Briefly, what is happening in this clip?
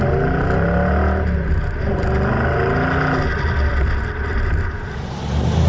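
Audi S4's 4.2-litre V8 through a custom stainless axle-back exhaust with Magnaflow mufflers, accelerating through the gears: the pitch climbs in long rising sweeps with brief drops between them at the gear changes. The exhaust note is low-toned and rumbly.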